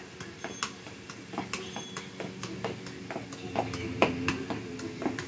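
A soccer ball being juggled: quick taps as it bounces off feet and thighs, about three a second, the hardest touch about four seconds in, over a faint steady hum.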